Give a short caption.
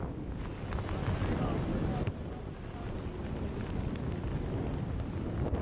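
Heavy wind rushing over the microphone of a skydiving instructor's handheld camera during a tandem parachute descent.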